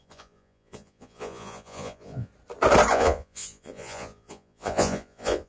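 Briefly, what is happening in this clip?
Utility knife slicing through packing tape on a cardboard box.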